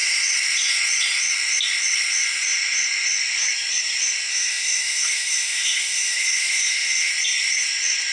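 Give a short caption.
Night chorus of insects in a Central African rainforest: a dense, steady shrill trill with a pulsing higher note and scattered short chirps.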